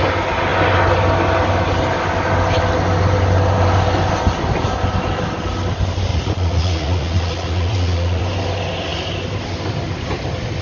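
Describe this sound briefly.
A steam-hauled train of blue passenger coaches rolling across a steel truss bridge.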